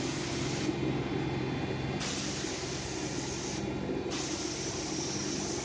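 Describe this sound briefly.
Gravity-feed spray gun hissing as it sprays, in three passes.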